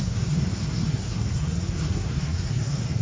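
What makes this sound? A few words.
background noise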